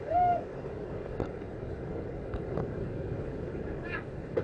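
Sportfishing boat running, with a steady drone of engine and rushing wake water. About half a second in there is a brief high-pitched call, the loudest moment. It is followed by a few sharp knocks and a short warbling high sound near the end.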